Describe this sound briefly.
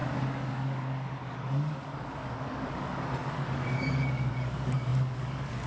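Engine of an old canvas-topped forward-control 4x4 truck running steadily as it drives past and pulls away, a low engine hum over road noise.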